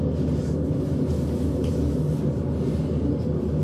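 Fingers rubbing and scratching at a plastic AirPods charging case: soft, scratchy handling noises a few times a second over a steady low hum.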